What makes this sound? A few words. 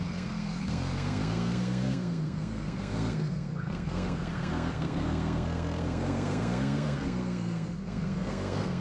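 kart engine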